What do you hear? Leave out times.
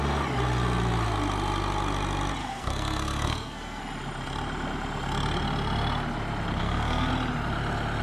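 Kubota M6040SU tractor's four-cylinder diesel engine working under load as it pushes mud with its front blade.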